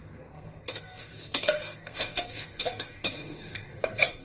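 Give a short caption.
Steel spoon clinking and scraping against a pan while stirring melting ghee.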